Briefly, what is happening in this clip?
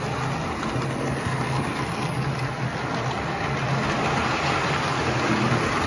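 Model railway locomotive's small electric motor whirring and its wheels and coaches running and rattling on the track.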